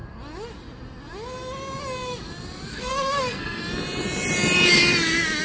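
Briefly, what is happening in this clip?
Traxxas T-Maxx 3.3 nitro RC truck's small two-stroke glow engine revving up and down as the truck is driven back and forth, with one loud close pass.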